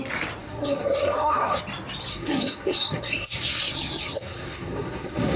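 Aviary birds calling: a low cooing call about half a second in, then a run of quick, high chirps, and a short flutter of wing flaps near the end.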